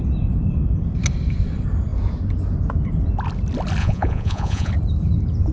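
Water splashing in short bursts, a hooked largemouth bass thrashing at the surface as it is brought in: once about half a second in, then a cluster of splashes around three and a half seconds in, over a steady low rumble.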